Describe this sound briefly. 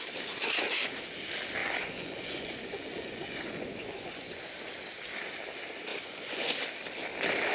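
Skis sliding and scraping over packed snow.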